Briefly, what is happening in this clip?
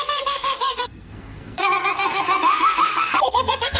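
Babies laughing in quick, rhythmic strings of giggles.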